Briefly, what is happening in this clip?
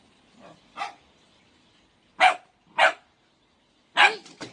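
Pembroke Welsh Corgi puppy barking.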